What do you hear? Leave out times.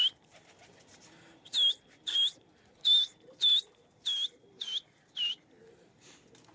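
About a dozen short, sharp, high whistles, many in quick pairs, sent up to pigeons flying overhead to keep the flock circling. Softer pigeon cooing repeats low underneath.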